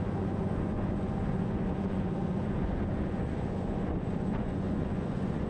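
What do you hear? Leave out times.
Canal passenger boat's engine running hard under way, with water rushing and spraying along the hull.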